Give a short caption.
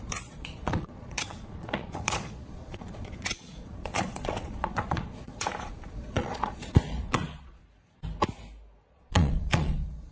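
Kitchen shears and a knife cutting through crab shell and legs on a plastic cutting board: a long run of sharp, irregular clicks and crunches.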